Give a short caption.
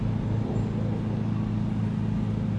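A steady low machine hum with a slight even pulse, the sound of a motor running.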